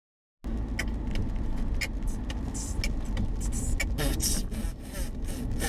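Loud low rumble of a moving car heard from inside the cabin, starting suddenly about half a second in. Scattered clicks and short hissing sounds run over it.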